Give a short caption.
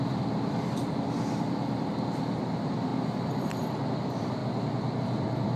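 Train carriage pulling away from a station and gathering speed, heard from inside: a steady running and motor sound that grows gradually louder as the train speeds up.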